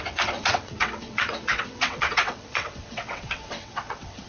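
Typing on a computer keyboard: a quick, irregular run of key clicks, about four a second, entering a command at a shell prompt.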